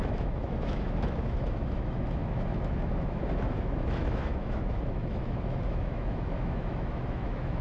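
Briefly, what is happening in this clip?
A car driving at a steady speed: a low engine hum under even tyre and road noise.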